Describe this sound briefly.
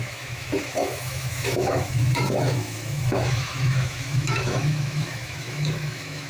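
Mixed vegetables sizzling as they fry in a pot, stirred and scraped with a metal spoon.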